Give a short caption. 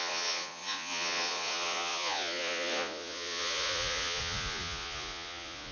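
Angle grinder cutting through the steel of a 55-gallon drum.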